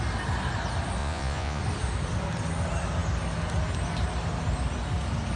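Outdoor city park ambience: a steady low rumble of distant road traffic, with no single event standing out.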